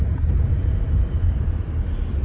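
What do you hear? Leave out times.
Car driving along a road, heard from inside the cabin: a steady low rumble of engine and road noise, with a few faint clicks and knocks.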